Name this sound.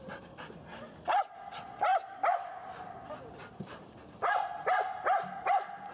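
dog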